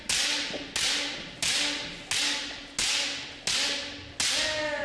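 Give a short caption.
Bamboo shinai strikes.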